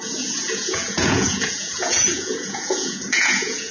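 Metal fork beating eggs with chopped onion and garlic in a ceramic bowl, striking the bowl with about three sharp clinks, over a steady hiss of a running tap.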